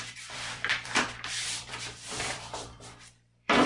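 A large sheet of paper being folded corner to edge by hand, the crease pressed and rubbed flat on a desk: irregular rubbing and rustling with a few sharper crinkles. It cuts off suddenly near the end.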